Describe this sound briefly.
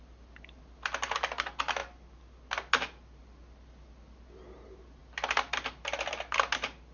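Typing on a computer keyboard.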